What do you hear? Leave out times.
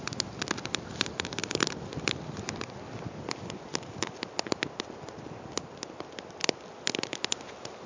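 Small wood campfire crackling, with irregular sharp pops and snaps over a low hiss.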